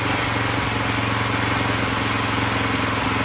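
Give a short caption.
Harbor Freight Predator 212cc single-cylinder four-stroke engine running steadily through its stock muffler.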